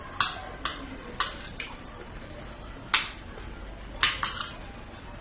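Metal spoon and fork clinking against a plate while eating, about eight sharp clinks at uneven intervals, the loudest near the start, about three seconds in and just after four seconds.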